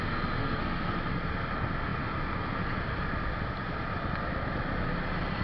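Motorcycle engine running at low revs while riding slowly, under steady wind rumble on the microphone.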